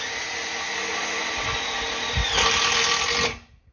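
Cordless drill running steadily as it drives a screw into the face of an aluminium gate's lock mechanism. It gets louder for its last second, then stops suddenly.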